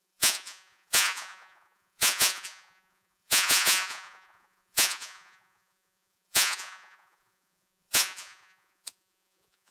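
CZ Scorpion EVO 3 S1 carbine in .22 LR firing a string of about ten semi-automatic shots at uneven spacing, some in quick doubles and triples. Each is a sharp crack with a short fading tail. A small click follows near the end.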